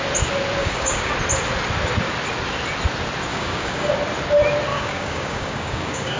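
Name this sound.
wind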